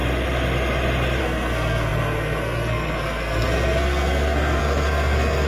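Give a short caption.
Caterpillar D6G crawler bulldozer's diesel engine running steadily under load as the dozer pushes wet soil.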